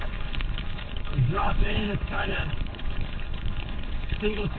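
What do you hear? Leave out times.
Mountain bike rolling fast along a dirt trail: steady tyre and wind noise with scattered rattling clicks from the bike.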